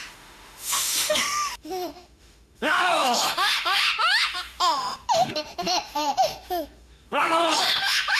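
Baby laughing in repeated hearty bursts from about two and a half seconds in, with short pauses for breath between them.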